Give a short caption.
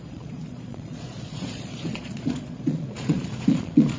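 A child biting and chewing kerupuk, a crisp Indonesian cracker.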